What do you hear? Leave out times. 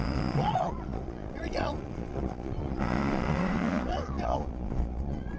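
Pantheon launched roller coaster heard from a seat on the moving train: constant wind rush over the microphone and the rumble of the train on the track. Riders yell several times.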